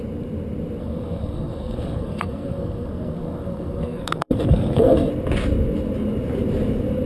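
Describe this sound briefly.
Parkour landings and shoe scuffs on concrete and stone, heard through an action camera's own microphone.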